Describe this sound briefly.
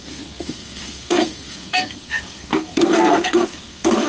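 Spatula scraping and tapping against a nonstick frying pan as a thick mashed beetroot, carrot and potato filling is stirred and pressed.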